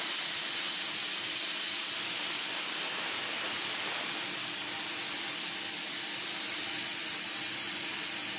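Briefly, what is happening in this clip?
CNC router spindle running steadily while a 20-degree V-bit engraving cutter cuts lettering into a composite plate.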